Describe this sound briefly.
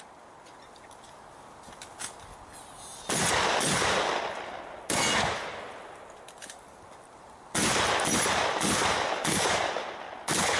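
Shotgun firing in rapid strings of two to six shots, each blast sharp and trailing off briefly.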